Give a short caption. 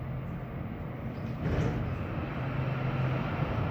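Montréal Metro Azur (MPM-10) train heard from inside the car, moving slowly along a station platform with a steady low hum from its traction equipment and rolling gear.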